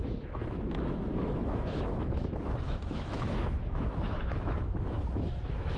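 Heavy wind buffeting on the skier's body-mounted camera microphone during a fast ski descent, mixed with the repeated hiss and scrape of skis turning through snow.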